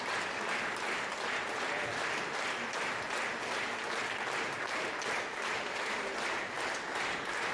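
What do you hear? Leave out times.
A large theatre audience applauding.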